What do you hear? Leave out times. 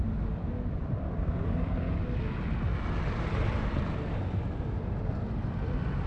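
City street traffic: cars passing one after another on a wide road, each swelling and fading over a steady low rumble.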